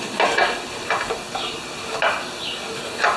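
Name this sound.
wrench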